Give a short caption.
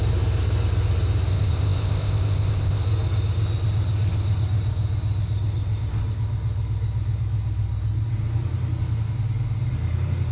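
A truck engine idling steadily close by, with a strong low hum.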